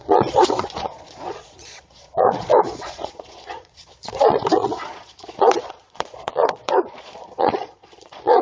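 Serbian defense dog barking in repeated bouts at a provoker: defensive guard barking on the leash. A few short, sharp clicks come around two-thirds of the way in.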